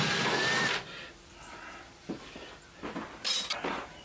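Cordless drill-driver runs for about a second, backing a screw out of a microwave's sheet-metal case. A knock and a few sharp clicks follow about two and three seconds later.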